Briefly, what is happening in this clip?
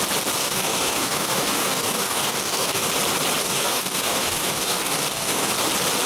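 Steady rain falling, an even hiss of many drops without a break.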